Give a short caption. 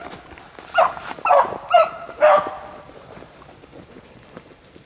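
Beagles baying as they run a rabbit on scent: quick strings of short, pitched barks. A run of barks comes first.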